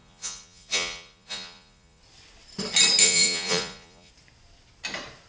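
Steel wrench clinking on the wheel hub's mounting bolts while they are worked loose: a few sharp metallic clicks, a louder, longer rattling clatter about two and a half seconds in, and another click near the end.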